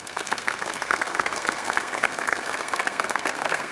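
Audience applauding: the clapping starts suddenly, builds over the first second, then holds steady.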